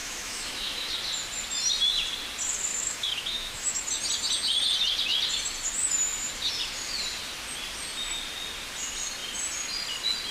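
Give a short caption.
Small birds chirping and twittering in quick, high phrases over faint steady background noise.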